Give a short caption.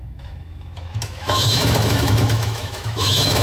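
Sewing machine stitching a fabric strip in two quick runs.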